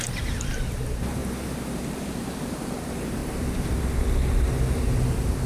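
Steady low rumble of wind buffeting the action camera's microphone, with a faint hum underneath. A few light clicks and ticks from the fishing reel come about half a second in as the reel is handled.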